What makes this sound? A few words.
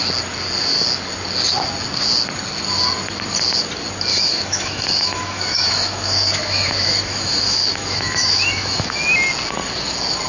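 marmoset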